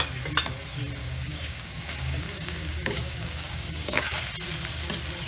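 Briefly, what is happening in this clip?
Ground beef sizzling in a wok as it browns, stirred with a large metal spoon that scrapes and clicks against the pan again and again.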